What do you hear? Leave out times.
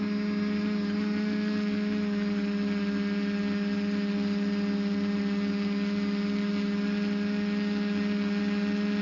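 TBS Discovery quadcopter's Sunnysky brushless motors spinning 10x5 carbon propellers, a steady hum that holds one pitch while the craft hovers, heard close up from the camera mounted on its frame.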